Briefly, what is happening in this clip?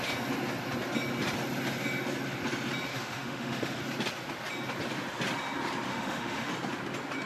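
Passenger train rolling along the tracks, wheels clicking over the rail joints in a steady rumble.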